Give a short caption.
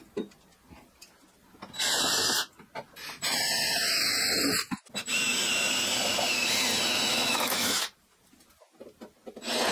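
DeWalt 18V XR cordless drill/driver running in a dozen or so short bursts, taking fasteners out of the aluminium cockpit panels.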